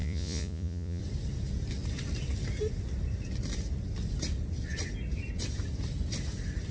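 Tall dry grass and weeds rustling and crackling in short irregular bursts as they are pulled up and bundled by hand, over a steady low rumble.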